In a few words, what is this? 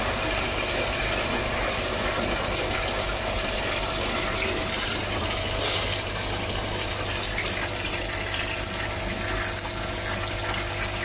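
pond filter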